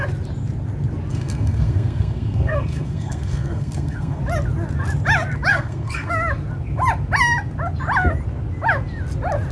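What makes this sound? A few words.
puppy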